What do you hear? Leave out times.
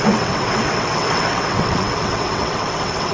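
Class 07 diesel shunter's engine running steadily as it moves a coupled electric multiple unit, growing fainter as it draws away into the shed.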